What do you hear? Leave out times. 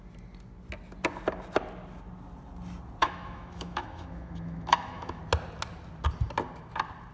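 Flathead screwdriver clicking and tapping against the plastic housing and clips of a 2012–2015 Honda Civic side mirror as it pushes out the painted cap's retaining tabs. The clicks are scattered and irregular.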